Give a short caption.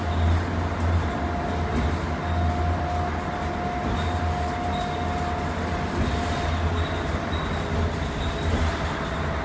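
Interior of a 2019 Nova Bus LFS city bus under way: steady engine and road rumble with a whine that slowly rises and falls with speed, a faint high steady tone, and occasional light rattles.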